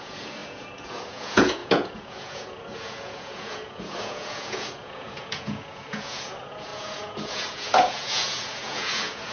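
Rubber grout float scraping and rubbing grout across porcelain wall tile in repeated strokes, with a few sharp knocks: two close together about one and a half seconds in and one more later on.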